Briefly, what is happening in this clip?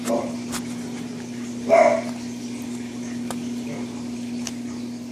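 A dog barks.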